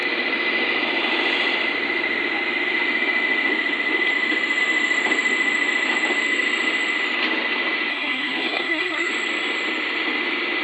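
SDLG 690F crawler excavator's diesel engine running steadily with a constant high whine as the machine crawls down off the trailer. A thin, very high squeal comes and goes twice through the middle.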